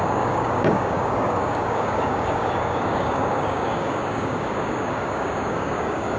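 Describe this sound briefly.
Steady outdoor background noise, a low rushing sound.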